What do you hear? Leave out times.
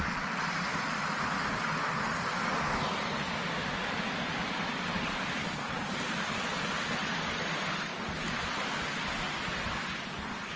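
Swollen forest stream rushing over small cascades and rapids: a steady, unbroken noise of fast water.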